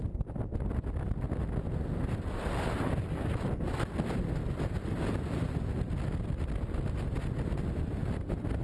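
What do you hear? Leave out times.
Wind rushing over and buffeting a small camera microphone while skiing down a snowy slope: a steady, loud rumbling noise with no clear pattern.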